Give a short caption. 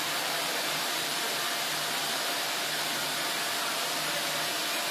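1995 Thermwood C67 five-axis CNC router running: a steady loud rushing hiss with a low hum underneath as the machine head travels.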